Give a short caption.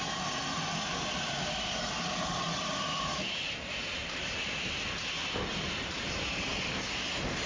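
GWR 2800-class 2-8-0 steam locomotive 2807 and its coaches rolling past along the platform.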